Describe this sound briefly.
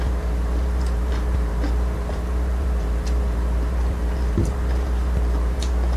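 Eating at a table: scattered sharp clicks of chopsticks against bowls.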